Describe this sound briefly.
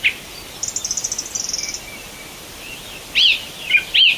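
Birdsong: a steady succession of varied high chirps, rapid trills and short whistled phrases.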